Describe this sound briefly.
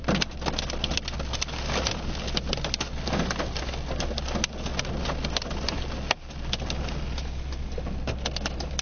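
Heavy rain and hail, about 3/4 to 1 inch across, pelting a car: many sharp, irregular ticks of hailstones striking the body and glass over the steady hiss of the downpour.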